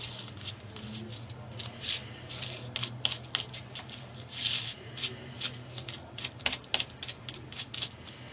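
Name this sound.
paintbrush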